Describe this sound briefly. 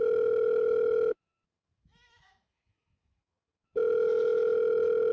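Telephone ringing tone as heard by a caller.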